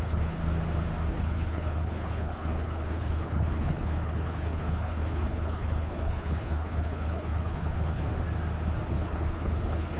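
Steady low hum with a constant noisy background, unchanging throughout.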